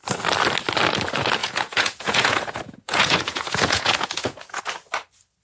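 Paper being crumpled and rustled in a run of irregular crackles, stopping about five seconds in.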